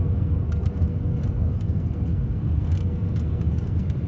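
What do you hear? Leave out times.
Cabin noise inside an Airbus A320ceo on final approach with flaps extended: a loud, steady low roar of airflow and engines, with a faint steady hum above it.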